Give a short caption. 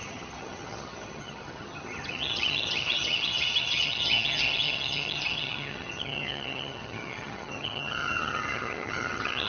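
Outdoor animal calls.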